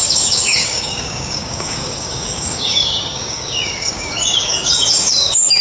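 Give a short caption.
Small birds chirping and trilling, many high calls overlapping, some as rapid buzzy trills and some as quick falling notes.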